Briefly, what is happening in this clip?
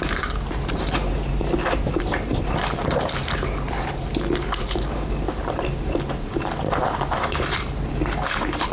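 Close-miked eating of fried instant noodles: a person slurps the strands in from chopsticks and chews them, with many short, irregular mouth clicks and smacks.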